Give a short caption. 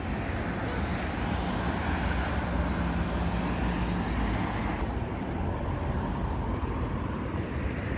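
Road traffic running steadily on a nearby road.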